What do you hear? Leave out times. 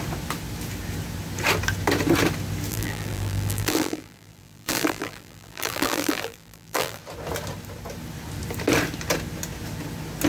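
Plastic space heater being smashed: an irregular series of sharp knocks, cracks and clatters as it is struck, slammed down on a wood-cased radio and kicked across gravel, its plastic casing breaking.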